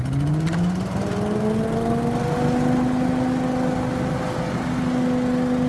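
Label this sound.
lawn vacuum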